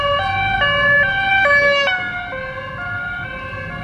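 Two-tone emergency-vehicle siren alternating between a high and a low note, switching about two and a half times a second; about two seconds in its notes drop in pitch and it grows quieter. A car engine runs low underneath, heard from inside the car.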